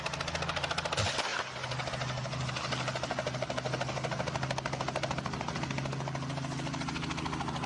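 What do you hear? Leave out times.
Small light helicopter's main rotor chopping fast and close, over a steady engine drone.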